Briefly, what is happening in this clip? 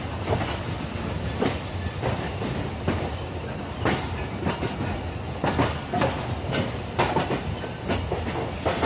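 Passenger train wheels running over rail joints and pointwork as the train pulls out through a station yard: a steady rumbling clatter.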